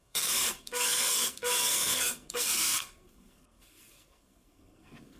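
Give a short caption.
Electric drill boring into a wooden board with a wood auger bit.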